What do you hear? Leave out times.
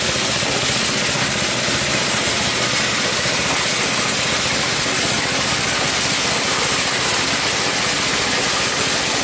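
Small petrol engine running steadily, belt-driving a dry coffee huller and its blower as beans are fed through; a loud, even mechanical noise with an airy hiss on top.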